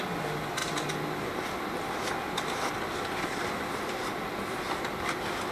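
A brush spreading carpenter's glue over a paper canopy: soft scratchy strokes and paper rustling, with scattered light clicks.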